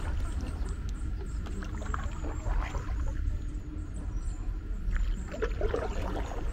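Kayak paddle strokes in calm river water: a splash and drips from the blade about every three seconds, three times, over a steady low rumble.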